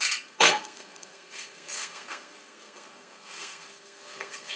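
Two sharp knocks of kitchenware being set aside in the first second, then faint rustling and handling noises with a few light ticks near the end.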